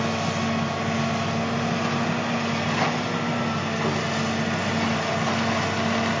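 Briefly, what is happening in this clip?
John Deere 200C LC hydraulic excavator's diesel engine running steadily under load.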